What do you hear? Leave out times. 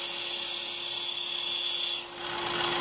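Bench disc sander running with a steady motor hum while a wooden stick is pressed against the sanding disc, giving a rasping hiss.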